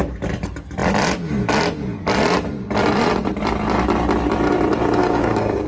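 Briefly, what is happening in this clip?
Liberty Walk Super Silhouette S15 Silvia race car's four-rotor rotary engine being blipped.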